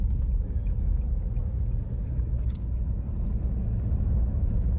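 Steady low rumble of a 4x4 vehicle on the move, with a few faint knocks.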